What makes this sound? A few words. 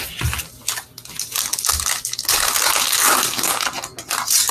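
foil wrapper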